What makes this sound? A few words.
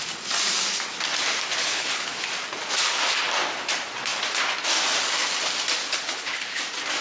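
paper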